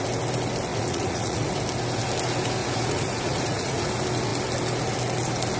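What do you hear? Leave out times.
Steady sizzling of food frying in a hot oiled frying pan: sausages, a fried hash and beaten eggs, with a few small pops. A steady low hum runs underneath.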